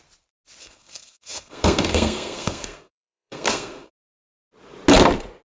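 Green Bosch hard plastic drill case being handled and opened: a heavy thud about one and a half seconds in with a short rattling tail, then two shorter clunks about a second and a half apart.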